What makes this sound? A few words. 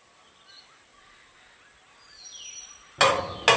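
hammering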